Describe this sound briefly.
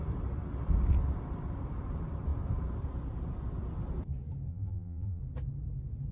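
Steady low road and engine rumble heard from inside a moving car's cabin.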